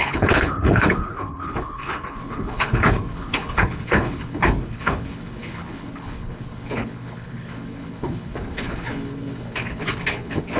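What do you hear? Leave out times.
Irregular metallic knocks, clanks and scrapes of aluminium solar mounting rails and panel frames being handled and set in place on a metal roof. They come in clusters.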